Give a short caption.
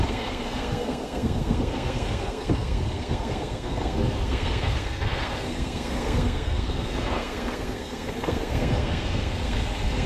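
Wind rushing over the camera microphone while a YT Capra mountain bike rolls fast down a dirt trail, tyres rumbling on the dirt and the bike rattling and clicking over bumps.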